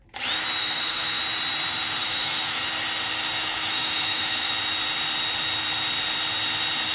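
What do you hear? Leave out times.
Power drill running at a steady speed, boring a screw hole through the sheet-metal lid of an ammo box, with a steady high whine over the grinding.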